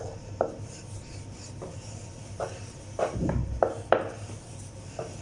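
Wooden rolling pin rolling chapati dough on a plastic cutting board: a soft rubbing roll with about eight light clicks of wood on plastic as the pin is set down and the dough turned, and a low rumble about three and a half seconds in.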